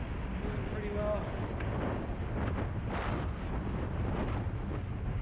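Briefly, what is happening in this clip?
Wind rushing over a GoPro's microphone on a moving bicycle, a loud, steady low rumble, with tyre noise on asphalt mixed in.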